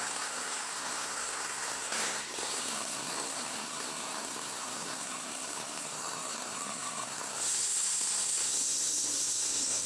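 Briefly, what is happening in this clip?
MAG welding arc crackling and hissing steadily.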